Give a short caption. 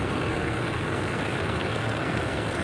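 A paddy thresher driven by a tractor engine runs steadily as rice sheaves are fed into its spinning drum, making a loud continuous machine drone.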